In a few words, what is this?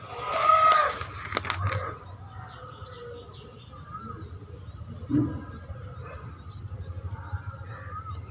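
birds, paper pages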